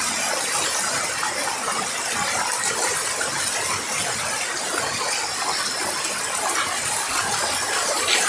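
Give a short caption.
Mountain stream rushing over rocks in small cascades, a steady wash of water.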